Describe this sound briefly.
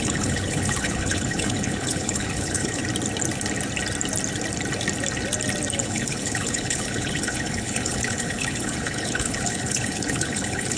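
Aquarium air bubbler running steadily: a continuous fizz of rising bubbles and trickling water.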